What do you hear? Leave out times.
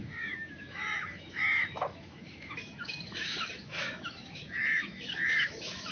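Grey francolin's short call notes, repeated in small groups of two or three.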